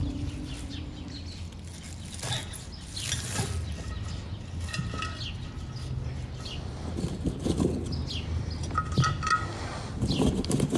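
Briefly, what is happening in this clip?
Small birds chirping in short calls throughout.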